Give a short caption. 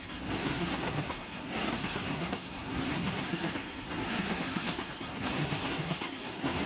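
Freight train container wagons rolling past close by, their wheels clattering over the rail joints in an even, repeating clickety-clack rhythm.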